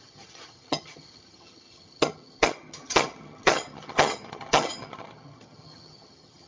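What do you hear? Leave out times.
A small hammer tapping a 1/8-inch brass pin into a knife handle: sharp metallic taps.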